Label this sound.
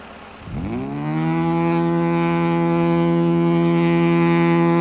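ship's horn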